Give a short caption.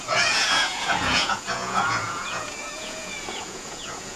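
Farm animals calling: chickens clucking in short chirps.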